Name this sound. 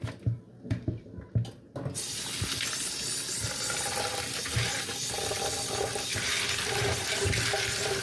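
kitchen tap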